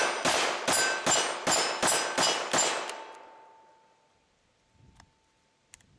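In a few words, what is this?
revolver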